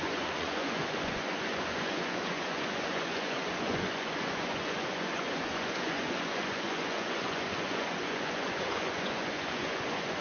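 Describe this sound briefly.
Shallow, fast-flowing mountain stream rushing over rocks, a steady, even wash of water noise.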